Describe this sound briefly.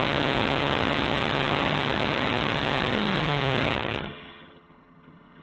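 Loud rushing airflow over the onboard camera of a ParkZone Radian electric glider in flight, with the faint steady whine of its brushless motor and propeller beneath.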